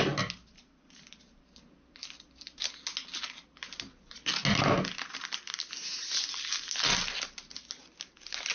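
Pokémon booster pack wrapper being torn open and crinkled by hand: a dense burst of tearing at the start, scattered crinkles, then two louder rips about five and a half and nearly seven seconds in.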